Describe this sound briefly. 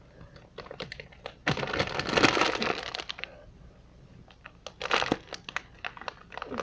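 Plastic snack-chip bag crinkling and crackling as it is pulled and torn open by hand.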